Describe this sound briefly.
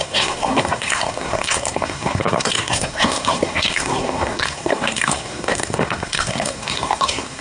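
A person eating: biting and chewing food.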